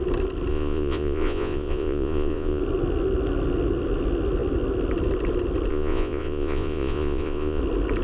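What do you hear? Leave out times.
Steady wind rush and road noise from a mountain bike descending a paved mountain road at speed, with a few light knocks from bumps in the asphalt.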